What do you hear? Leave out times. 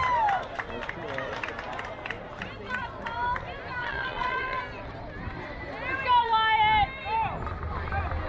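Young children's voices calling out across a ballfield.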